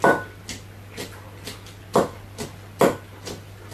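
A metal fork clicking against a ceramic salad bowl three times while picking up shredded cabbage, the first with a short ring. Fainter clicks of chewing come between.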